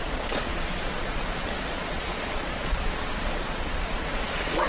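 Steady outdoor hiss with a low rumble underneath, and a brief faint rising sound near the end.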